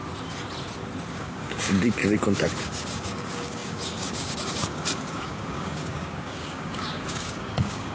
Kosancicev venac, Belgrade - Crtac (Artist)
14 June 2011, 15:23